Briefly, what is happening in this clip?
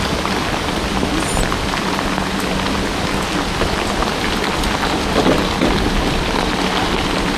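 Mountain bike rolling along a wet road: a steady hiss of tyres on the wet surface with wind on the microphone, broken by a few sharp knocks from bumps.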